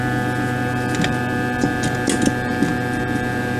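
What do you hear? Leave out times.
Steady electrical mains hum with many overtones.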